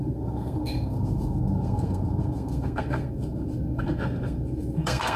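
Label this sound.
pastry sheets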